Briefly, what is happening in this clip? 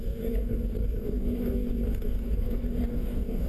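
Nissan Patrol Y61 off-roader driving slowly along a rough gravel track, heard from inside the cabin: a steady engine drone whose pitch drifts slightly up and down, over tyre and road rumble.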